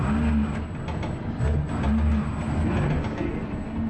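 ABB industrial robot arm's servo motors whirring as the arm moves, a low hum that rises and falls in pitch several times with the arm's motions.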